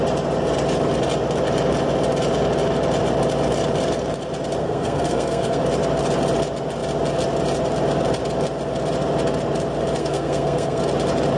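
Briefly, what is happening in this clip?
Stick welding with an E6013 electrode in the horizontal position: the arc crackles and sizzles steadily over a steady hum, dipping briefly a few times.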